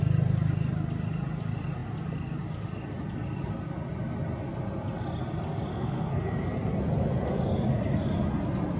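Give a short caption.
Outdoor ambience: a steady low rumble of distant traffic under a constant high-pitched insect drone.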